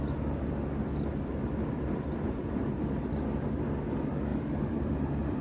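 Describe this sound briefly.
1995 Bard 3-ton wall-hung heat pump running steadily in cooling mode, a constant mechanical hum with a steady rush of air over it.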